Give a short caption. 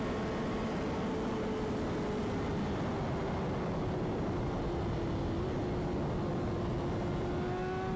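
BMW S1000RR's straight-piped inline-four engine running at high revs at sustained highway speed. Its pitch drifts gently up and down, under heavy wind rush.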